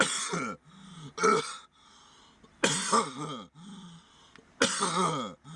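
A man coughing hoarsely: four voiced coughs about a second and a half apart, each falling in pitch.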